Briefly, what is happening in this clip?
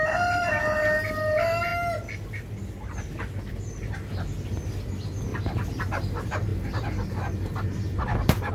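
Partridge calling.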